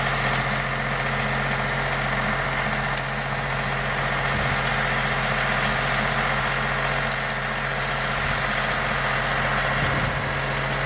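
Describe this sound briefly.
Compact tractor's engine running steadily with a constant drone as the tractor works its front loader at a brush pile.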